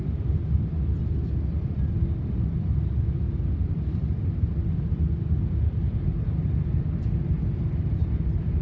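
Steady low rumble of an E4 series Max double-decker Shinkansen running at speed, heard from inside the passenger cabin.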